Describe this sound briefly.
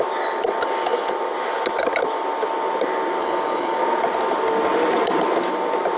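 Computer keyboard keys clicking in irregular runs of typing, over a faint steady hum.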